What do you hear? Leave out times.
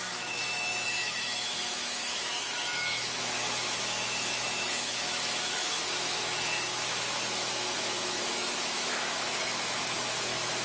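HH-CNC-85-4TA four-spindle CNC linear profiling machine running: steady motor hum under a loud, even hiss of its cutterheads working wood.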